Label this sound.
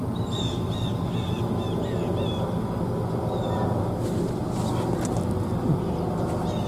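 bird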